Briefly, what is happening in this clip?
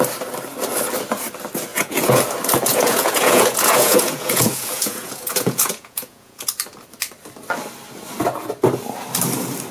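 Cardboard box and packaging being handled as toy night vision goggles are unpacked: rustling and crinkling with many small clicks and taps.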